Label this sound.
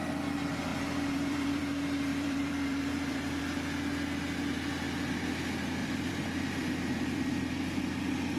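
diesel engine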